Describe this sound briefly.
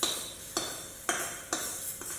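A metal spoon scraping and knocking against a steel kadai as roasted moong dal is tipped out into a pressure cooker.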